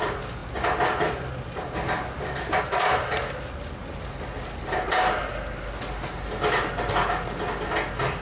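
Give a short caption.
Irregular rustling and crackling of shredded paper-towel nesting material as a degu shifts about in its nest, some crackles sharper than others.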